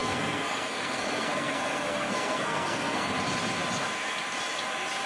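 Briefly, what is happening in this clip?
Steady drone of an electric blower fan keeping an inflatable arch inflated, with a thin constant whine.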